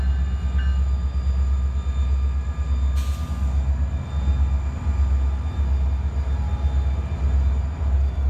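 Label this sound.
train horn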